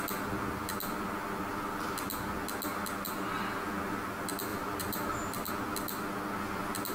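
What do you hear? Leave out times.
Computer mouse button clicking: about twenty short, sharp clicks, many in quick pairs, over a faint steady hum.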